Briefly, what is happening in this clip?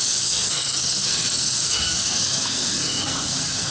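Insects calling.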